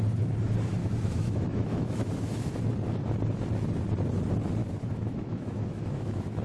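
Fishing charter boat's engine running with a steady low hum, under wind buffeting the microphone and water washing against the hull.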